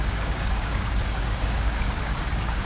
竹圍, 淡水區, New Taipei City - Stream
Stream, Footsteps
Binaural recordings, Sony PCM D50 + Soundman OKM II
Tamsui District, New Taipei City, Taiwan, 19 April 2012, ~19:00